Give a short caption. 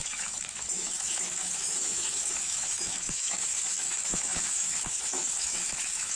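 Onion quarters and green chillies frying in hot mustard oil in a kadai: a steady sizzle with scattered crackles and pops, a metal spatula stirring them.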